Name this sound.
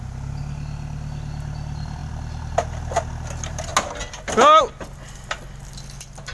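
ambience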